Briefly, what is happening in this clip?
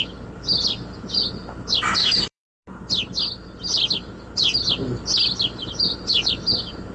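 Graphite pencil shading on paper.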